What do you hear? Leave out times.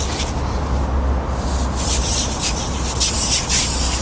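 Wind buffeting the microphone.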